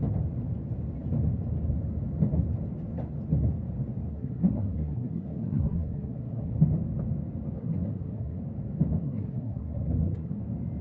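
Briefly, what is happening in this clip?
Tokaido Shinkansen train heard from inside the passenger car while running.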